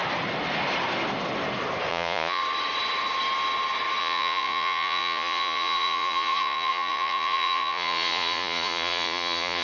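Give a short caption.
McDonnell Douglas DC-10 airliner's jet engines running as it rolls down the runway and taxis, a steady roar with a high whine. The sound shifts abruptly a few times, and in the later part a lower hum with several steady tones comes in.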